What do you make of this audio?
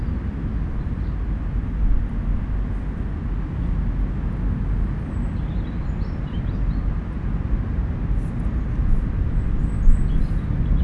Soundscapes > Nature
STeDe tree birds 11.19am
Recorded with zoom H1 essential
TreeAndBirds, FieldRecording